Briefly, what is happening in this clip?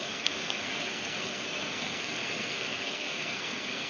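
Wood fire burning in a steel fire-pit bowl: scattered sharp crackles and pops over a steady rushing hiss.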